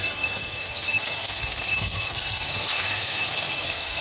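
Lentil-fritter (dal bora) batter sizzling and crackling as it fries in hot oil in a steel kadai. A steady high-pitched tone runs in the background.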